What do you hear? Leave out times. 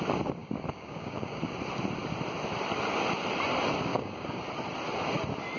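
Fast mountain river rushing over rocks in whitewater, a steady wash of water noise, with splashing from people wading through the current.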